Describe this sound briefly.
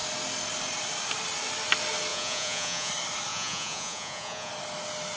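High-pitched whine and rotor whir of a radio-controlled electric model helicopter flying.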